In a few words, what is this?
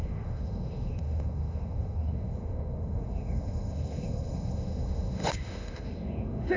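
golf club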